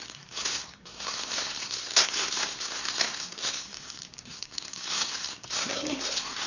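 Clear plastic bag of small sealed packets of diamond-painting drills crinkling and rustling as it is handled, with sharp crackles throughout, the sharpest about two seconds in.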